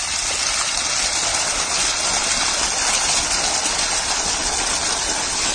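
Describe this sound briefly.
Water from a diesel-engine-driven centrifugal pump gushing up out of an upright PVC delivery pipe and splashing onto the ground.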